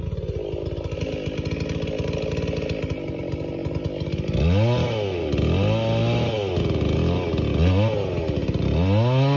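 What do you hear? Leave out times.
Stihl 066 chainsaw, port-matched with opened-up piston windows, running at high revs while cutting a big log.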